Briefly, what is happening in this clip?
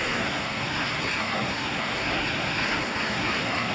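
Pumpkin seed cleaning and shelling line running: a steady rushing hiss of masses of seeds moving through the machines.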